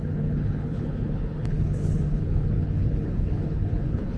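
Steady low mechanical hum with a few faint ticks.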